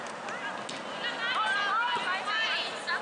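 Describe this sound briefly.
Several people's voices calling and shouting at a distance across a soccer field.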